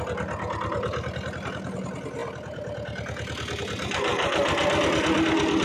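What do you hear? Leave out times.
Small farm tractor's engine running steadily as it drives across a tilled field.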